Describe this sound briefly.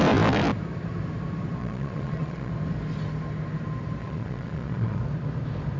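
Loud rushing wind and road noise from a moving car, filmed out of the side window.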